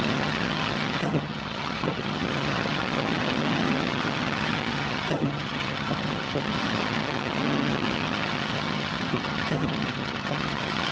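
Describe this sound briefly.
Aerial firework shells bursting in a display.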